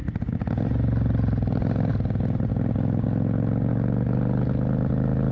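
Motorcycle engine heard from the rider's seat, running unevenly at low revs at first, then opening up about a second in and pulling steadily, its pitch slowly rising as the bike accelerates.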